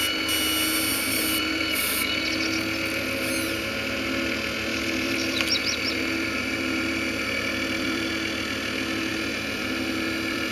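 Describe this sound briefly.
Radio-controlled scale model Hitachi Zaxis 870 LCH excavator working, its drive making a steady electric whine with a pulsing hum and shifts in pitch as the boom and bucket move.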